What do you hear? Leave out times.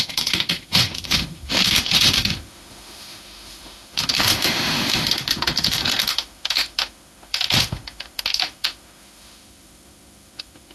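Hard plastic parts of a DX Zyuohger combining robot toy being handled and snapped together: irregular bursts of clicks and clacks.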